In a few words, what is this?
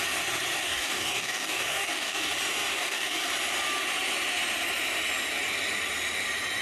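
power tool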